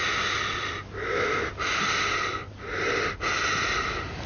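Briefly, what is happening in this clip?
A person breathing close to the microphone.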